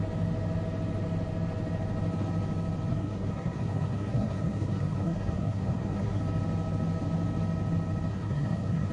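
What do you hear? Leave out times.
Bell 206 helicopter's Allison 250 turboshaft engine and rotors running steadily on the ground, heard from inside the cabin: a low, even thrum under a constant turbine whine at several pitches.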